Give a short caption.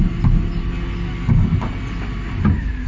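Dennis Elite 6 bin lorry running with a steady hum from its engine and hydraulics while the Terberg OmniDE lift raises and tips plastic wheelie bins.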